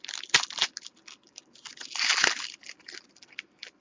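Wrapper of a pack of baseball cards being crinkled and torn open by hand: a run of crackles and sharp snaps, with the longest and loudest rip about two seconds in.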